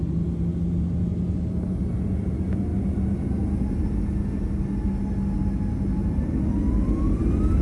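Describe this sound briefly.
Boeing 737-800's CFM56-7B jet engines spooling up to takeoff thrust, heard from the cabin.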